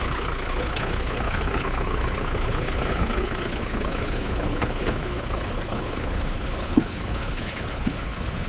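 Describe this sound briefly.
Motorcycle engine running steadily at low speed, with road noise and a few short sharp knocks.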